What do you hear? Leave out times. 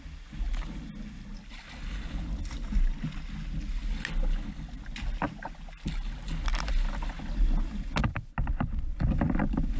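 Kayak hull grinding and knocking over a wet cobblestone boat ramp as it is hauled out of the water.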